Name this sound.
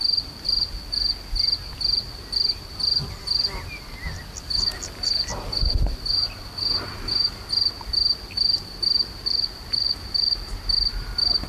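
cricket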